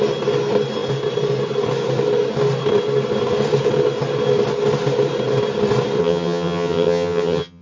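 DeWalt cordless drill running steadily under load, its bit cutting a hole through the steel top of a heavy-duty electrical enclosure. It stops suddenly just before the end.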